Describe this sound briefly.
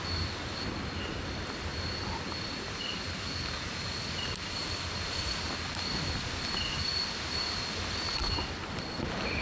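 Steady rush of a jungle river and waterfall at night.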